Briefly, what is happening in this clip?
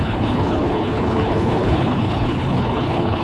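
Audi S3's turbocharged four-cylinder engine, fitted with a Revo induction kit, pulling hard.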